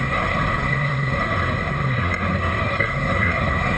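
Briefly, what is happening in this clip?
Motor vehicle engine running steadily while driving, with road and wind noise.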